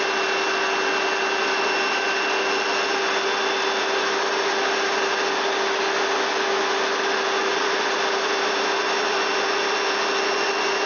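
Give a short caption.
Canister vacuum cleaner running steadily, a continuous motor whine over airflow noise.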